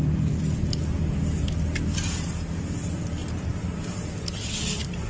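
Crumbly dry sand-cement mix scooped up by hand and dropped back onto the heap: gritty crunching and small ticks of grains, with two louder pours of falling crumbs about two seconds in and again near the five-second mark. A steady low rumble runs underneath.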